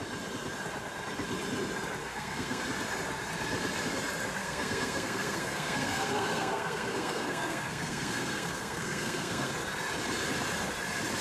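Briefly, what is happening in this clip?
EP2K electric locomotive approaching, growing louder.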